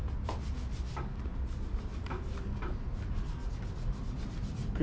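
Footsteps on a wooden ship's deck, about one step every half second, over a steady low rumble.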